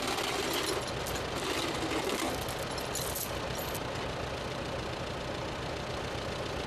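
Irregular metallic clinking and jangling for about four seconds, then only a steady low hum.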